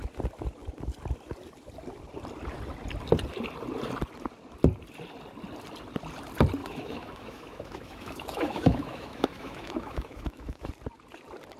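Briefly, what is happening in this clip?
Kayak paddle strokes splashing and dripping in calm sea water.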